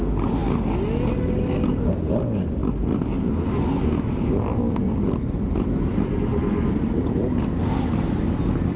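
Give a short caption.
Motorcycles riding in a large group: the camera bike's sportbike engine running under way amid other bikes, with a steady low rush of wind and road noise.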